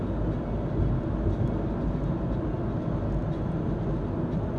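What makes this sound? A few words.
car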